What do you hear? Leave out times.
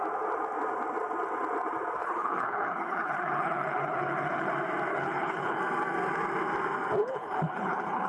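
Muffled underwater noise picked up by a submerged camera.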